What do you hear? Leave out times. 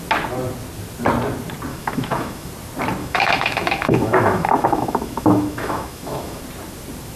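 Backgammon checkers and dice clicking and clattering on a board: scattered single clicks.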